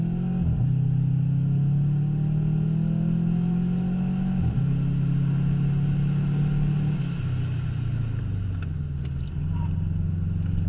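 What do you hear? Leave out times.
Subaru Impreza's flat-four boxer engine under hard acceleration on a track lap, heard from inside the cabin. Its note climbs steadily and drops sharply at each upshift.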